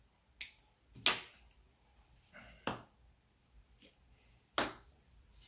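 A handful of sharp clicks and taps from handling rig-tying tackle on a tabletop: braid scissors and a spool of coated braid being cut with and set down. There are about five in all, and the loudest comes about a second in.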